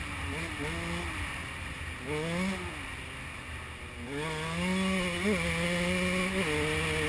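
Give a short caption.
A 125 cc two-stroke enduro motorcycle engine riding a trail: it revs up and eases off again and again in short bursts.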